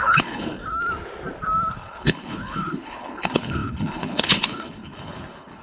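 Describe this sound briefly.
Canada geese honking, broken by loud, sharp shotgun shots.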